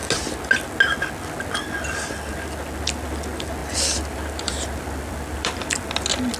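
Eating sounds: a metal spoon clinking on a steel bowl, three sharp clinks in the first second (one with a brief ring) and one more near the end, with quiet chewing in between.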